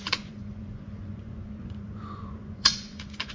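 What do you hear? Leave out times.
.22 rimfire rifle firing in a timed prone stage.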